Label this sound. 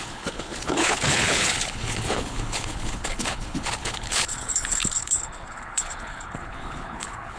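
snow crunching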